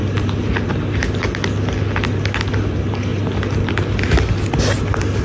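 Asian small-clawed otter pawing and mouthing an empty clear plastic phone case: faint, irregular clicks and scratches of claws and teeth on the plastic.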